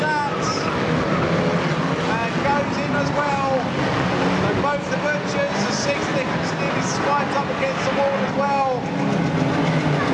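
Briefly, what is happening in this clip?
Several banger race cars' engines revving together, their pitches rising and falling over one another as the cars race and jostle round the track.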